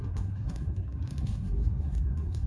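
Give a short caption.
Small sheet of origami paper being creased and folded between the fingers: a run of short, irregular paper rustles and crinkles over a steady low hum.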